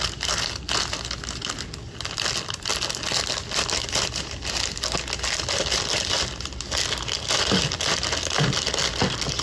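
Clear plastic bag crinkling and rustling as it is cut open with scissors and pulled off a sprue of plastic model-kit parts, with many small crackles and a sharper click near the end.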